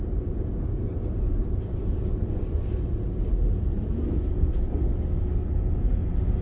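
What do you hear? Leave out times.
Northern Class 195 diesel multiple unit running at speed, heard inside the passenger saloon: a steady low rumble of the underfloor diesel engine and the wheels on the track.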